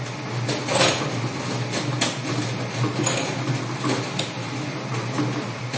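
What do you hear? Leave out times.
Lottery drawing machine running, its numbered balls tumbling and clattering with irregular knocks over a steady low motor hum.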